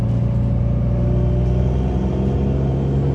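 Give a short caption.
Cabin sound of a MAZ-203 city bus under way: the engine's drone shifts in pitch as it pulls.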